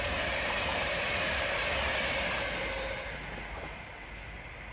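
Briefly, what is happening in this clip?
InterCity 225 train with a Class 91 electric locomotive running through a station at speed without stopping.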